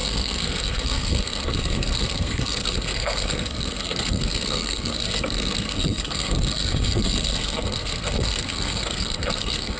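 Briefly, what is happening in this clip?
A bicycle being ridden, picked up by a camera mounted on the bike: a steady low wind rumble on the microphone and tyre noise.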